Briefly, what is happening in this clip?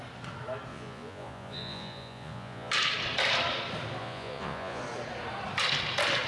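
Longswords clashing in two quick flurries of sharp strikes.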